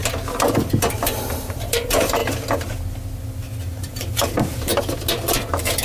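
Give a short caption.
Scattered light clicks and taps of a wire retaining clip being worked by gloved hands onto a refrigerator evaporator's line, metal against the aluminium fins and tubing.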